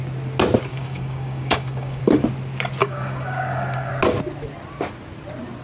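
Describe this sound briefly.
Meat cleaver chopping into a large pumpkin on a wooden board.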